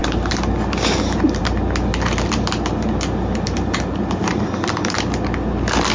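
Snack bag crinkling in the hands as fingers pick and pull at its sealed top, trying to tear it open, with irregular small crackles throughout.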